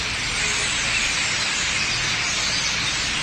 Rue des Prisons, Limoges, France - Starlings - étourneaux
Thousands of starlings gathering in the trees at night.
Un bon millier d'étourneaux se rassemblent dans les arbres.
Tech Note : Sony PCM-M10 internal microphones.